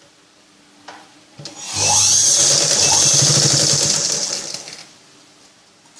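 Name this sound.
sewing machine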